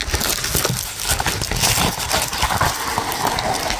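Irregular light tapping and crinkling on a plastic-covered diamond painting canvas as a pineapple conure's claws step across it.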